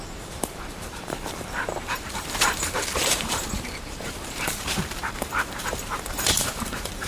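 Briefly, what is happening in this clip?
Footsteps crunching and rustling through leaf litter and twigs on the forest floor.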